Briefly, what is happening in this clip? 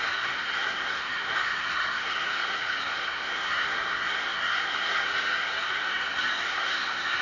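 Yamaha Axis 90 scooter's two-stroke single-cylinder engine running at a steady cruise while riding, mixed with wind rushing over the microphone.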